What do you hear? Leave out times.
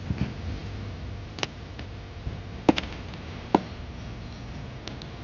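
Brass fittings and a metal gas canister clicking and tapping as they are handled and a hose fitting is brought to the engine's brass connector.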